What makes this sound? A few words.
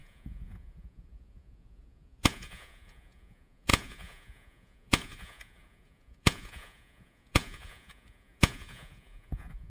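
rifle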